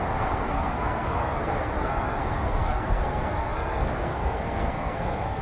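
Steady outdoor background noise, a low rumble with hiss, with a few faint high chirps between about a half and three and a half seconds in.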